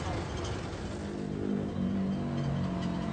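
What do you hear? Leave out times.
Steady rumble and road noise of a motor vehicle on the move.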